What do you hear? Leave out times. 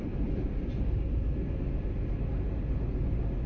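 Tram running at speed along ballasted track: a loud, steady, heavy rumble of wheels on rails, heard from inside the car.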